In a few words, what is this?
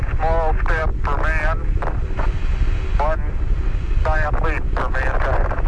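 rumble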